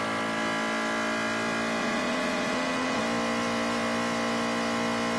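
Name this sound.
race car engine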